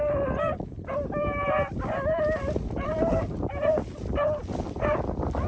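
Pack of beagles baying, about eight drawn-out bays one after another with some voices overlapping, typical of hounds running a rabbit's scent.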